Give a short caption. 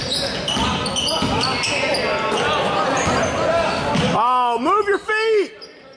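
Basketball game sounds in a large, echoing gym: spectators talking and a basketball bouncing on the hardwood floor.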